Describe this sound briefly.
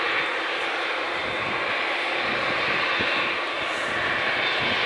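Jet airliner engines of a departing aircraft running continuously.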